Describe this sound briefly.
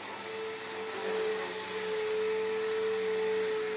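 Bissell CleanView PowerTrak 6590 upright vacuum running loudly on carpet: a steady motor tone over rushing air, its loudness wavering slightly as it is pushed back and forth.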